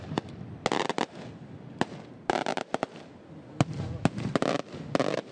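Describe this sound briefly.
Maltese beraq firework shells bursting: a run of sharp bangs and crackling reports.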